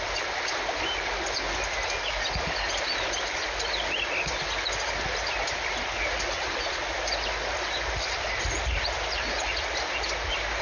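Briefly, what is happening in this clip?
River water running: a steady rushing hiss.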